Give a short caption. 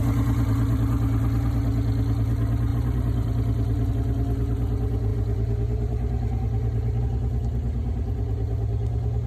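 Outboard motor idling steadily out of the water, cooled by a hose fed from a homemade barrel-and-pump water supply.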